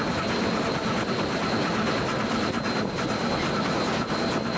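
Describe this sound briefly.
Train running along the track, heard from on board: a steady rumbling running noise with scattered sharp rail clacks and a thin steady high whine.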